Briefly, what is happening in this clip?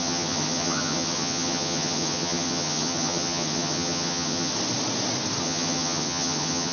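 Waterfall pouring onto a rocky pool: a steady, loud rush of falling water.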